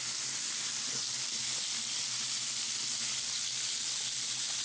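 Steak searing in a hot stainless steel frying pan, a steady sizzle: the meat's sugars are being caramelised and deliberately burnt onto the bottom of the pan.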